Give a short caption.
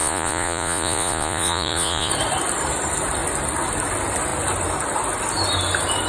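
Steady high trill of insects.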